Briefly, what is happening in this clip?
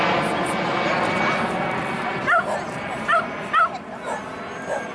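A jet aircraft passing low overhead.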